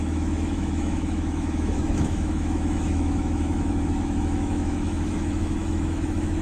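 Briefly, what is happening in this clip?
Motor vehicle engine running steadily, a continuous low drone with no breaks or changes in pace.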